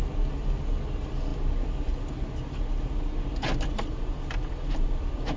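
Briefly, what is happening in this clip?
Steady low rumble of a car's engine and tyres on the road, heard from inside the cabin while driving.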